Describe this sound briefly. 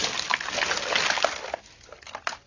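Clear plastic packaging bag crinkling loudly and continuously as hands squeeze and rummage through it, full of toy plastic kitchen pieces.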